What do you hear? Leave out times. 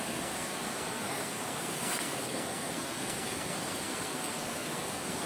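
Steady rush of a stream running past, with a few brief sharp clicks.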